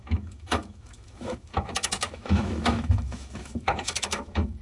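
Ratchet head of a torque wrench clicking in short, rapid runs as it is swung back and forth, tightening the hitch's centre bolt toward 60 ft-lb. A few low thumps come near the middle.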